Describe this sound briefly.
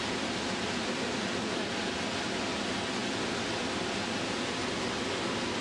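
Creek rapids: fast water rushing and churning over rocks, a steady, loud, even rush of white water.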